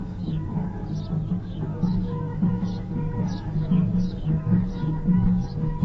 Community Centre, Tissardmine, Marokko - Moroccan Berber Wedding
Recorded with Sennheiser ME66, Mono